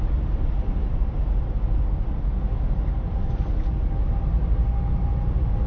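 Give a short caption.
Scania S500 truck's engine and tyre noise heard inside the cab at steady motorway cruising speed: a constant deep rumble with a faint steady hum on top.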